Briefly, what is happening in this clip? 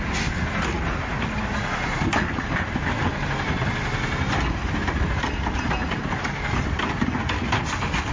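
Peterbilt automated side-loader garbage truck, its engine revving to drive the hydraulic arm as it lifts and tips wheeled trash carts into the hopper.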